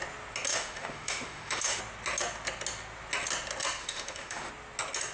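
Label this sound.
ratchet wrench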